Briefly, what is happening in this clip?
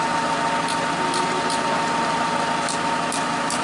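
A vehicle engine idling as a steady hum with a thin, steady whine, with a few faint ticks over it.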